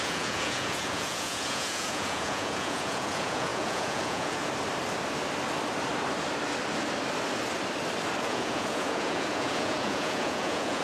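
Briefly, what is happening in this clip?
Cars of a long mixed freight train rolling past, with steel wheels running steadily over the rails.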